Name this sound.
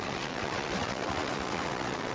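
surf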